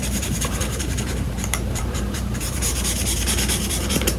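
Felt-tip marker rubbing over a cardboard toilet paper tube as it is coloured in: a quick run of short, faint scratchy strokes of the nib.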